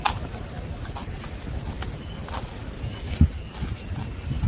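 Insects keep up a steady, high-pitched drone, while a stone pestle crushes shallots, garlic and chillies in a clay mortar (ulekan and cobek) with a few soft thuds and clicks, the clearest thud about three and a half seconds in.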